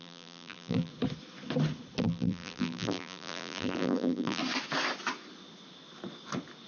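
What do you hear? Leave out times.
Intermittent light knocks, clicks and scrapes of a thin wooden batten and small clamps being handled and set against pins on a plywood sheet.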